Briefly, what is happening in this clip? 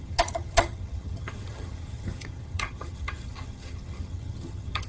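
Scattered small metallic clicks and ticks as a hex key turns socket cap screws into a steel ball screw end support block, over a low steady hum.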